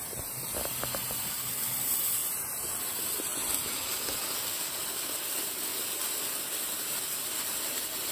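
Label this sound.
sparkler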